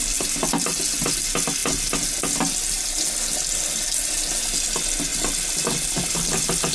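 Water from a tap running steadily into a bathroom sink, with many short wet squishes and crackles as a soaped natural luffa sponge is squeezed and rubbed in the hands under the stream.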